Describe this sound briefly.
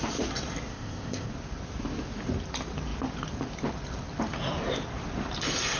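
Chopsticks and a spoon clicking and tapping against bowls and a stew pot while eating, with mouth noises of eating in between.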